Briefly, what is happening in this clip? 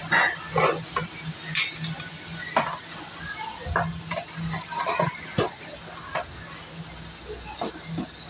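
Pork bones boiling hard in a large aluminium pot, with a steady bubbling hiss. A metal ladle stirs through the pot, giving a dozen or so sharp clinks and knocks against the pot and the bones at irregular intervals.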